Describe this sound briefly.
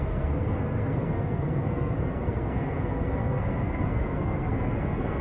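EMD two-stroke diesel engine of 81 class locomotive 8168 running, with a steady high whine over the low engine note.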